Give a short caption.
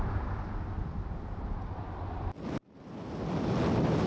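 A vehicle's engine drones steadily on one low note.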